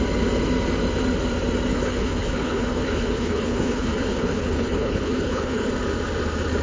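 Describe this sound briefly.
Adventure motorcycle cruising on an open road.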